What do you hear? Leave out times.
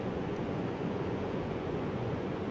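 Ocean surf breaking on a sandy beach.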